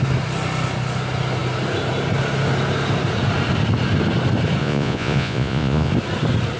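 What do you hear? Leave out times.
A vehicle engine running steadily, with a constant low hum under road and wind noise, heard from on board while moving along a street.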